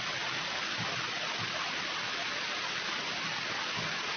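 Steady, even hiss with no change in level.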